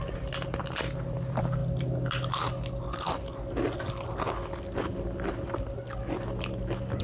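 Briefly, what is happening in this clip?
Eating close to the microphone.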